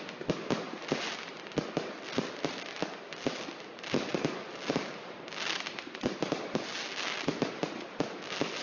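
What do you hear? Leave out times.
Aerial fireworks going off in a continuous barrage.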